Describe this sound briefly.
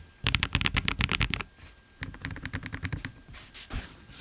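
Typing on Lofree Flow and Flow Lite low-profile mechanical keyboards.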